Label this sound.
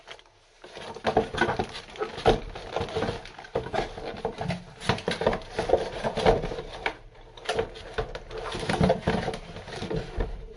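packaging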